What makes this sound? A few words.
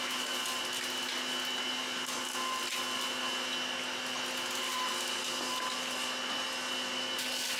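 machine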